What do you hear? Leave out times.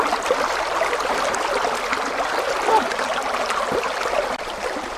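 Shallow river running over rocks, with occasional sharp knocks and splashes as stones are set in the water by hand.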